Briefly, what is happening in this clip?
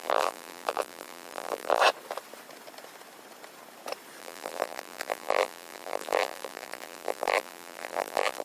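Hand embroidery on fabric stretched tight in a hoop.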